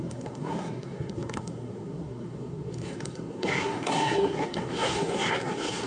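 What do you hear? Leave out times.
A spoon stirring soup in a pot, scraping and clinking against the pot's sides.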